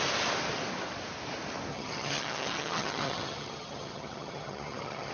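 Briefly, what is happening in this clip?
Sea waves breaking on the shore.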